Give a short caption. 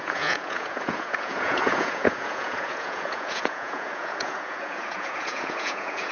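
Footsteps and camera-handling knocks, irregular sharp clicks and scrapes, as a hiker scrambles over creek-bed rocks with a handheld camera, over a steady rushing background.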